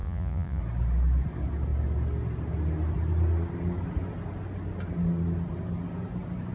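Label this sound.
rumble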